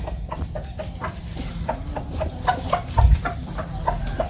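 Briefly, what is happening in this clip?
Chickens clucking.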